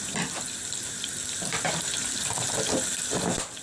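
Butter melting in hot oil in a saucepan, sizzling steadily with small irregular crackles and pops. A single sharp click comes a little after three and a half seconds.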